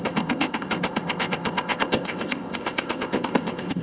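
Chef's knife chopping fresh parsley on a wooden cutting board in rapid, even strokes, about nine or ten a second.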